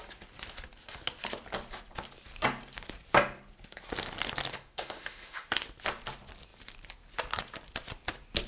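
A deck of tarot cards being shuffled by hand: fast runs of riffling and flicking card edges, with louder flurries about three and a half seconds in and just before the end.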